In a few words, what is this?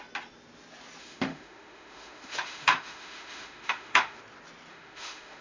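kitchen sink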